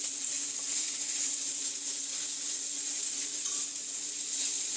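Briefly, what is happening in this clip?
Chicken pieces sizzling steadily as they fry in hot chicken fat in a stainless steel pan, with a steady low hum underneath.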